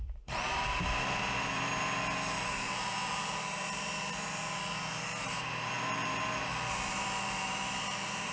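Work Sharp electric belt knife sharpener starting up about half a second in and running steadily, its coarse abrasive belt grinding a steel knife edge with a hiss, throwing sparks. The grinding hiss eases briefly about two-thirds of the way through, then returns.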